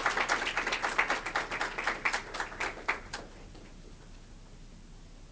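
Audience clapping, a round of applause that thins out and stops about three and a half seconds in.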